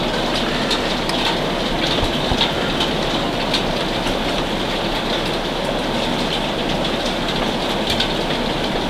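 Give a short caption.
Heavy rain with hail pouring down in a steady hiss, with frequent sharp clicks and taps of stones and drops striking the deck and nearby surfaces.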